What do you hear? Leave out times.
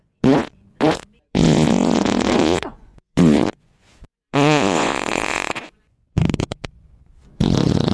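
A string of fart sounds.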